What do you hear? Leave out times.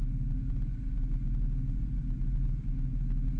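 A 150-horsepower outboard motor running at steady speed, pushing the boat along: a steady low drone.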